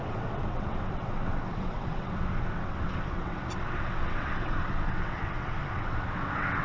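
Airbus A330-300 airliner on final approach: a steady low jet rumble, with an engine whine that grows louder from about four and a half seconds in.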